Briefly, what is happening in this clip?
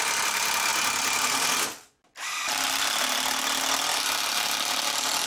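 Cordless impact driver sinking screws into 2x4 lumber.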